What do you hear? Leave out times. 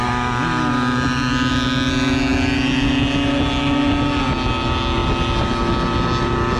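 A 50cc moped engine running steadily at cruising speed under the rider, its pitch stepping up or down a few times, with wind rushing over the microphone.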